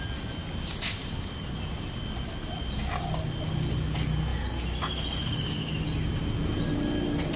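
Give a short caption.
Outdoor ambience.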